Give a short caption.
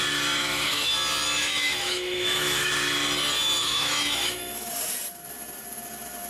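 Table saw cutting kerf slots through a walnut block in three loud passes.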